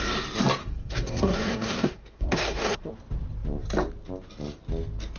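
Utility knife blade dragged through extruded polystyrene (Styrofoam) foam board along a steel ruler, cut in several passes: a few scratchy strokes with squeaky tones between them.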